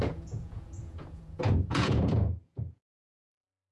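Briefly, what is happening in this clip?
A door banging.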